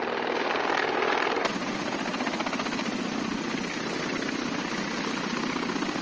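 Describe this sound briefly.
Military helicopters, Mi-8 and Mi-24 types, with their turbine engines and rotors running in a string of separate clips.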